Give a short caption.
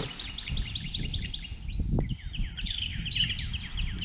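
Songbirds singing repeated chirping phrases.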